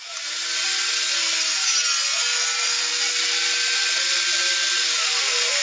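Table saw running and cutting through a cypress board, a steady loud blade whine with sawing noise. It builds over the first half second, holds steady, and cuts off suddenly at the end.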